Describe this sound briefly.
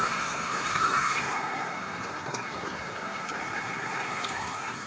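Aerokinetix Yak 55M Pro radio-controlled aerobatic model plane flying overhead, its motor and propeller whining. The pitch rises and falls over and over, and the sound swells and fades as the plane hovers nose-up and makes low passes.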